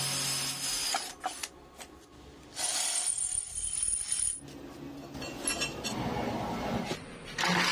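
A cordless drill boring holes through steel flat bar, first a pilot hole and then a larger hole. It runs in several spells of a few seconds with short pauses between, and there is a brief louder sound near the end.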